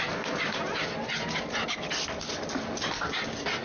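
Jack Russell Terrier panting excitedly in quick, irregular breathy puffs, two to four a second.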